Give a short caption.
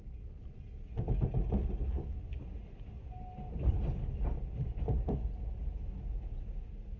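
Moving train.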